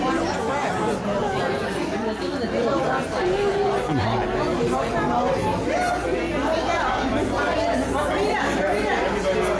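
Indistinct chatter of many people talking at once, with overlapping voices and no single clear speaker.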